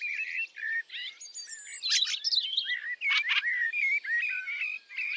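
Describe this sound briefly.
Songbirds singing.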